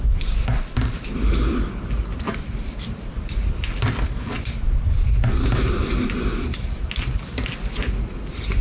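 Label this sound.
knitting needles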